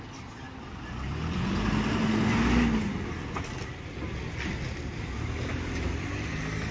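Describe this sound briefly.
Road traffic: motor vehicles passing one after another.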